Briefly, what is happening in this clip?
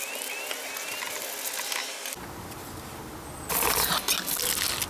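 Soft rustling of a large flour tortilla burrito being rolled and handled by hand on a wooden cutting board.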